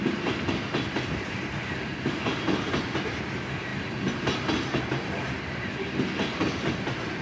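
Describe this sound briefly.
Coal train's freight cars rolling past.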